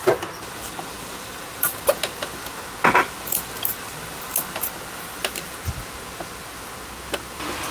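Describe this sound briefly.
Scattered light clicks and taps from slowly hand-cranking a Singer Heavy Duty 4432 sewing machine and handling the stitched leather strap.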